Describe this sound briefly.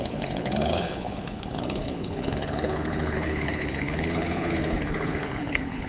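A small motor running.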